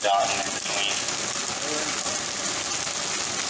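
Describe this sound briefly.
Ground fire burning through dry leaf litter: a steady crackling hiss scattered with small sharp pops. Faint voices sound in the distance.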